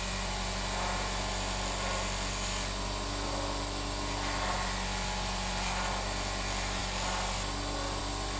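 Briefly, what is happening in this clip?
Bench grinder fitted with a polishing wheel, running steadily while a small metal pin is held against the wheel: a steady motor hum under a hiss of metal rubbing on the wheel.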